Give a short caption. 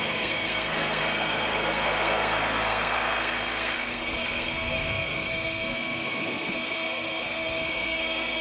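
Onboard sound of a stretched T-Rex 600 electric radio-controlled helicopter, heard from a camera slung beneath it: a steady high motor and gear whine over the rotor's whoosh, swelling into rushes of noise several times.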